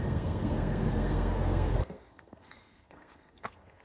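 Outdoor roadside ambience with a heavy low rumble that cuts off abruptly about halfway through. A much quieter stretch follows, with a few faint clicks.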